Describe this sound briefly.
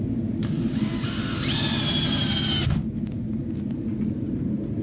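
DeWalt cordless drill/driver driving a screw through a bracket into the wall.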